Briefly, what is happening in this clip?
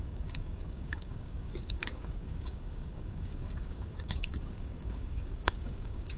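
Double-pointed knitting needles clicking and tapping against each other as stitches are worked.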